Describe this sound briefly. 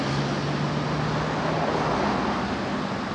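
City road traffic passing: a steady wash of tyre and engine noise.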